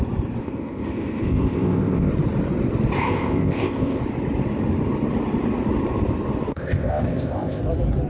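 Steady low rumble of outdoor street noise, with vehicle traffic and faint voices in the background and no single sound standing out.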